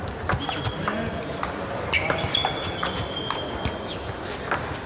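Table tennis ball clicking sharply in a rally, bouncing on the table and struck by paddles several times. A few high squeaks come in about two seconds in and last for about two seconds.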